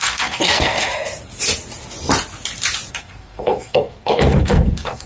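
Irregular knocks, clunks and rustles of the sump pump's power cord and fittings being handled, with a heavier low thump about four and a half seconds in. No pump motor runs.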